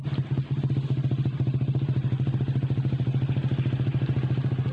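A small engine running loud and steady at a constant speed, with a fast, even pulse. The sound drops out for a split second right at the start.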